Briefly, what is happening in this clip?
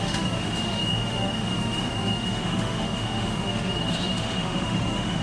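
An egg frying in a pan on a stovetop: a steady hiss and hum through the whole stretch, with a thin steady high whine over it and a few light clicks from a utensil in the pan.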